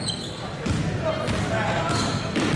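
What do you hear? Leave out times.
A basketball bouncing a few times on a hardwood gym floor as a player dribbles it up the court. Short high squeaks and spectators' voices echo through the gym around it.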